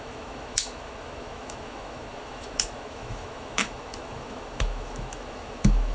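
Small glass and plastic craft pieces clicking and tapping as they are handled and set down on a cutting mat, about five separate clicks, the loudest a dull thump about five and a half seconds in, over a steady hiss.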